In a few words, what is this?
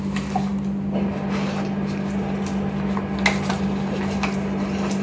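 dog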